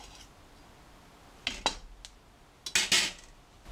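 Kitchen knife and a small stainless steel cup clinking and clattering against a cutting board and a steel rack tray: two short bursts of sharp clinks, about two seconds in and again around three seconds.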